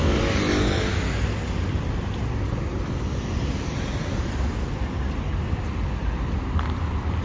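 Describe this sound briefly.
City road traffic: cars driving along a busy multi-lane street over a steady low rumble.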